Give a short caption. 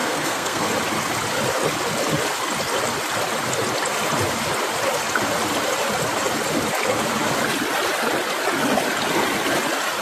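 Shallow rocky stream running over rocks and small cascades, a steady wash of flowing water.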